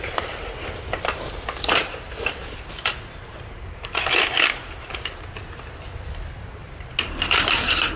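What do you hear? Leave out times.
Scattered crisp clicks and crinkles from small items being handled, in four short bunches.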